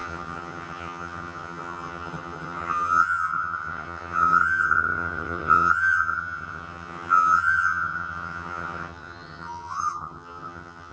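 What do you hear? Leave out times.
Indian peafowl calling.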